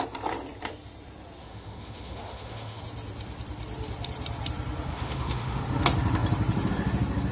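Toothbrush scrubbing a phone motherboard, cleaning flux and solder off the pads where an IC was removed: a fast rhythmic scratching that builds and is loudest near the end. A few clicks come near the start and one sharp click a little later.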